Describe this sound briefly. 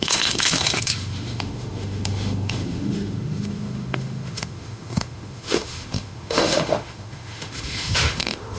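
A worn leather shoe being handled and worked with a cobbler's awl: scattered small clicks, scratches and rustles.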